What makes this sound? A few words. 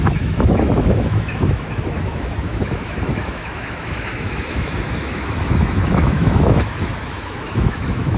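wind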